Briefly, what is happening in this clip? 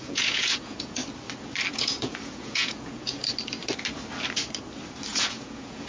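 Plastic LEGO bricks clicking and clattering in irregular short bursts as pieces are picked out of a loose pile and snapped together by hand.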